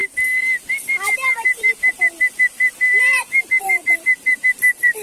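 A person whistling to call dogs: one steady high note broken into quick repeated chirps, about four a second, with a couple of longer held notes.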